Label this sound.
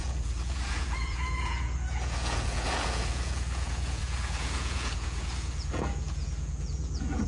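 rooster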